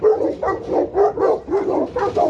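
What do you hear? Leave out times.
Several large guard dogs, Central Asian Shepherds (Alabai) and Tibetan Mastiffs, barking at once in a continuous, overlapping din.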